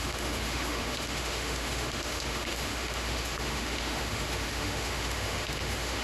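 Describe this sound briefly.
Potato sticks frying in a skillet of foaming oil: a steady sizzling hiss with many small scattered pops and crackles, the moisture still boiling out of the pale, barely cooked potatoes.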